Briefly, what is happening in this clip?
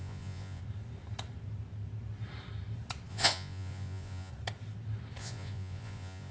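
Sharp clicks at irregular intervals, about eight of them.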